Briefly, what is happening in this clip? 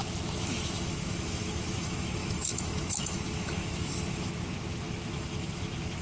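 Car engine and road noise heard from inside the cabin: a steady low hum with no change in pitch.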